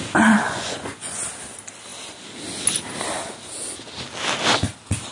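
A dog snuffling and snorting at close range while it licks a person's face, with rustling and knocks from fur and clothing rubbing against the phone.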